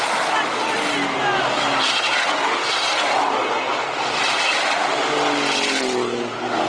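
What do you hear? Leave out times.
Field of turbo-diesel Formula Truck racing trucks passing on the circuit. The loud engine noise is sustained, and repeated engine notes fall in pitch as each truck goes by.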